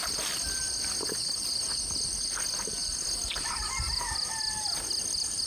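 A distant rooster crows once, about four seconds in, over a steady background of insects trilling with a fast pulse.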